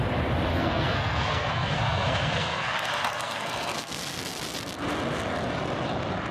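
Jet engine noise from a Panavia Tornado's twin Turbo-Union RB199 turbofans as the jet passes low, a loud continuous rushing noise that shifts abruptly about four and five seconds in.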